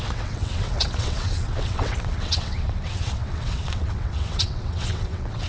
Starlings, wetland board walk, maple beech tree grove.